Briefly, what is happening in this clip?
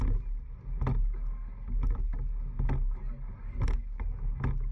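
A rowing eight under way at race pace: water rushing along the hull right at the microphone, with wind noise and frequent sharp clicks and knocks through the strokes.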